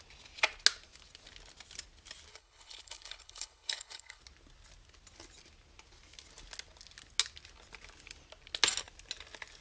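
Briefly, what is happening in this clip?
Thin plastic wrapping crinkling and tearing as new engine main bearing shells are unwrapped by hand, with a few sharp clicks along the way.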